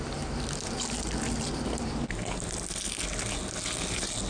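Biting into and chewing crispy fried chicken close to the microphone: the crunchy breading crackles in quick clusters, loudest about three seconds in.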